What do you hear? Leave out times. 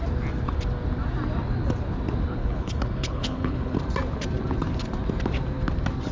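Tennis balls bouncing on an outdoor hard court and being struck with rackets, heard as a scattering of sharp knocks and pops, with sneaker footsteps.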